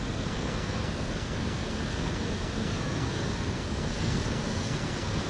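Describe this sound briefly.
Heavy ocean surf breaking over rocks: a steady, loud rush of whitewater.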